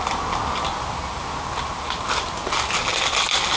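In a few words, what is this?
parts handling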